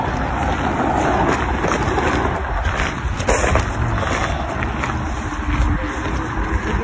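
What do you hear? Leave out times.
Small utility vehicle's engine running, mixed with wind rumble on the microphone and footsteps on a gravel path.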